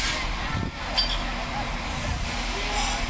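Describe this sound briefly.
Irish Rail 22000 class diesel multiple unit idling at the platform, its underfloor diesel engines giving a steady low rumble.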